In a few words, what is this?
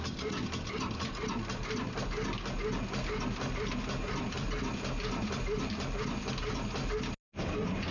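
diesel engine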